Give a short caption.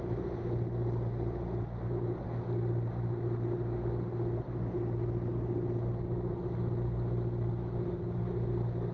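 Arkos 517 Open motorboat's engine running steadily while the boat cruises, a constant low drone with an even hiss of noise over it.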